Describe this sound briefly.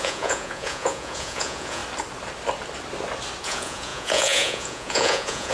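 Close-up mukbang eating sounds: wet chewing of rice and fish skin with many small mouth clicks.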